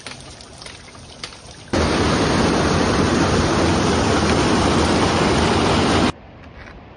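Waterfall rushing, loud and steady, starting suddenly about one and a half seconds in and cutting off abruptly about four seconds later. Before it come quieter outdoor sound and a few light clicks, and after it a quiet background.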